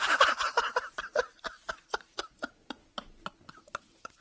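A man's breathy laughter under his breath: a burst of laughing at the start, then a trailing string of short, fainter chuckles.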